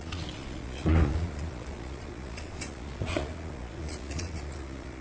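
Boiled banana peels being put by hand into a stainless-steel mixer-grinder jar: a soft thump about half a second in, then a few light clicks and taps of handling.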